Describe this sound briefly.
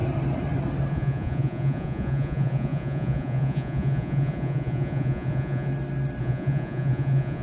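Steady low electrical hum of a powered-up Mazak Nexus 510C vertical machining center idling, with a fan-like hiss and a few faint steady whines above it.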